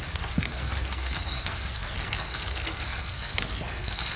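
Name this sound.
bird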